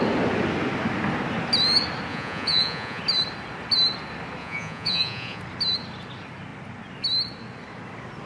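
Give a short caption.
A small bird chirping.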